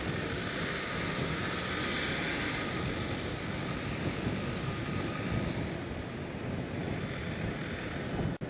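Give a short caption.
Road noise from a car being driven: a steady hiss of tyres and wind over the engine, swelling and easing a couple of times with speed.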